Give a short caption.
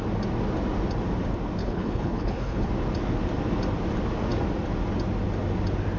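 Steady road and engine noise of a moving car, heard from inside.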